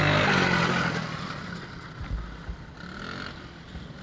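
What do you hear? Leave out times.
Small children's minibike engines running and revving as the bikes are ridden, the engine pitch rising and falling again and again.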